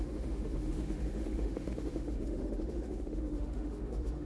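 A vehicle engine running steadily at an even speed, a constant low rumble with no revving.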